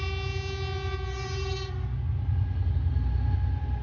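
ER2K electric multiple unit sounding its horn, a multi-tone blast that fades about two seconds in, over the steady low rumble of the moving train.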